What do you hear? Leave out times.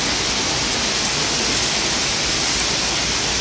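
Hail and heavy rain beating on a coach's windscreen, a dense, loud rattle.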